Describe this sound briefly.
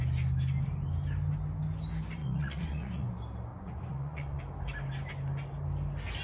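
Wild birds calling: many short, high chirps scattered throughout, over a steady low hum.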